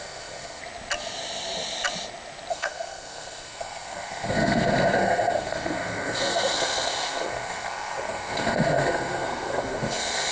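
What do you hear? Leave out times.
Scuba diver breathing underwater through a regulator.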